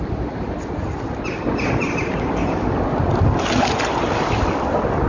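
Wind buffeting the microphone with a steady low rumble, and a brief louder burst of noise about three and a half seconds in.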